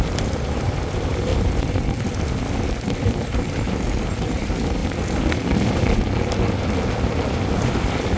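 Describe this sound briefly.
Mountain bike riding along an asphalt road: wind buffeting the handlebar-mounted microphone over the rolling of knobby tyres, a steady low rumble.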